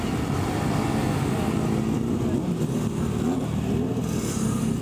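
Motorcycle engine running at low road speed, its pitch rising and falling a little with the throttle.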